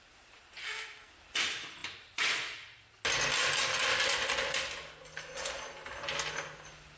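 Three sharp metal clanks, then a steel floor jack rolled across a concrete floor with a rattling rumble that starts suddenly about three seconds in and tapers off.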